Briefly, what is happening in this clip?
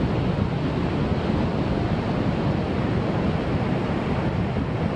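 Ocean surf breaking on a rocky shore and washing into a tide pool: a loud, steady rush of whitewater.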